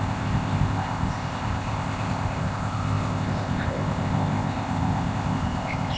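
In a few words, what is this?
ambient rumble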